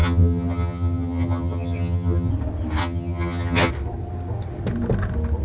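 Goods being moved and stacked on shop shelves: plastic cooking-oil bottles and packets rustling and knocking, with a sharp knock about three and a half seconds in.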